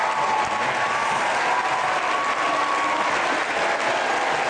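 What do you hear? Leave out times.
A large crowd applauding loudly in a gymnasium, with shouting voices over the clapping.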